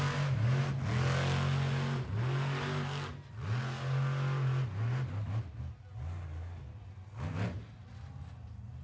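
Monster truck engine revving hard in repeated bursts, the pitch climbing and dropping again every second or so. About seven seconds in it settles to a quieter, steadier run.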